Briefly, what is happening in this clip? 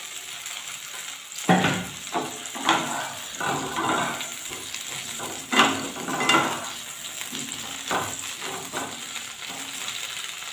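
Cauliflower florets being lightly fried in hot vegetable oil in a nonstick frying pan: steady sizzling, with knocks and clatter as the florets are dropped in and pushed about.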